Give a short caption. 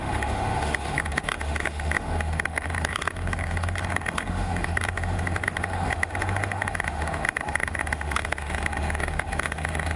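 Onboard sound of a racing kart's engine running hard, its pitch shifting as it speeds up and slows around the course, with wind buffeting the camera microphone.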